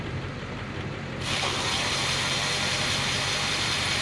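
A power tool at work on the valve-cover bolts of a 6.0 Powerstroke diesel, giving a hissing run that starts suddenly about one and a half seconds in and lasts about three seconds, over a steady low hum.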